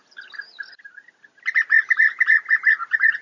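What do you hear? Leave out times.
European bee-eaters calling.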